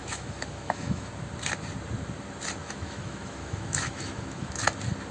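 A 7-inch steel chef knife slicing chilies on a wooden cutting board: a series of light, uneven knocks as the blade cuts through and meets the board, about one or two a second.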